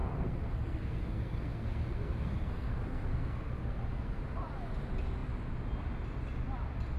Walking towards the west direction, From the pedestrian street with tourists, Traffic Sound, Motorcycle sound
Binaural recordings, ( Proposal to turn up the volume )
Zoom H4n+ Soundman OKM II